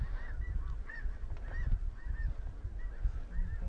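Snow geese calling: a steady chorus of many short, high, overlapping yelps, with wind rumbling on the microphone.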